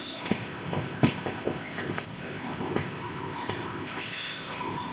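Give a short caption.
Indian suburban electric multiple-unit train running with a steady rumble.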